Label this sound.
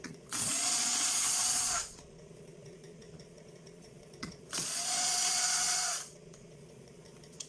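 cordless drill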